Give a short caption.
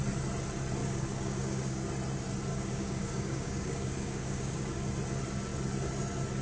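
Westland Wasp helicopter in cruising flight, heard from inside the cockpit: the Rolls-Royce Nimbus turboshaft and rotors run steadily, a low, even hum topped by a constant high turbine whine.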